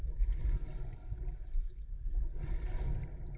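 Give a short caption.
Water heard through an underwater camera: a steady, muffled low rumble with gurgling and scattered sharp clicks.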